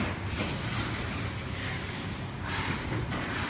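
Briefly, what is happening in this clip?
Steady workshop machinery noise with a low hum, broken by a few short clicks.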